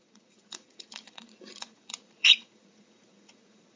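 A lovebird picking through a plastic bowl of sprouts and seed, making a scattering of short, faint clicks and rustles with its beak and feet against the bowl and food.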